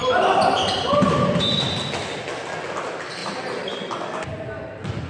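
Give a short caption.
Players and spectators calling out and chattering in a reverberant gym, with several sharp thuds of a volleyball being hit and bounced on the court.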